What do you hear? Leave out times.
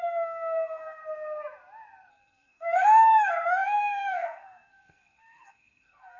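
Golden jackals howling: a long wail that falls slowly in pitch.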